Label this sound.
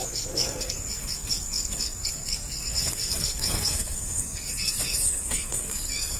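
insects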